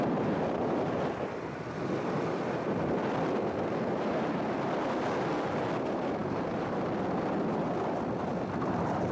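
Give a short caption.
Wind buffeting the microphone of a camera on a moving motorbike.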